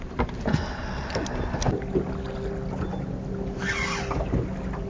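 A boat's motor idles with a steady hum. A few sharp clicks come in the first two seconds, and a brief hiss about four seconds in.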